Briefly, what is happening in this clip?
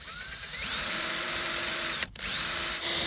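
Power drill with a 6 mm wood bit boring a hole through a canoe's hull.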